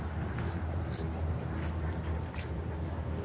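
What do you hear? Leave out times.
Outdoor ambience of a walk across a grassy park: a steady low rumble.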